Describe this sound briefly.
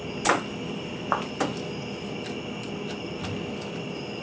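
Scattered sharp metallic clicks and taps from a screwdriver tightening hose clamps on a fuel pump and its sending unit.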